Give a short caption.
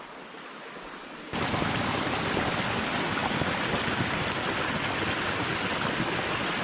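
Rushing water of a stream, a steady even rush.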